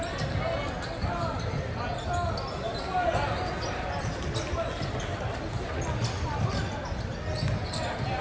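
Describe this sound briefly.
A basketball being dribbled and bouncing on a hardwood court during play, with players and spectators calling out and talking.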